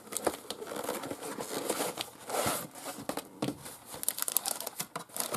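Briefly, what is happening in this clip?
Hands handling a plastic model kit's cardboard box.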